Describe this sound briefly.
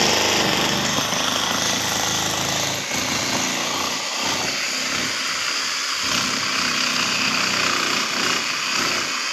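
Corded electric demolition hammer chiselling into hard adobe ground, running steadily with a dense rattling hammer noise.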